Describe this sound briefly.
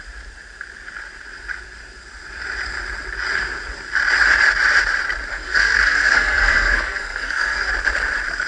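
Skis sliding and scraping over groomed, packed snow during a downhill run, with wind rumbling on the microphone.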